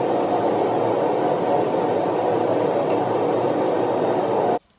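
A loud, steady rushing noise with no pitch or rhythm, cutting off suddenly near the end.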